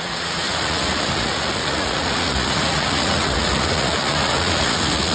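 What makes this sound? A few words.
ocean waves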